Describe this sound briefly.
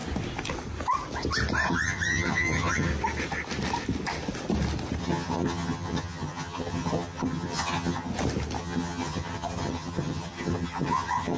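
Three-week-old Border Collie puppies squeaking and whimpering in short high calls, a few times through.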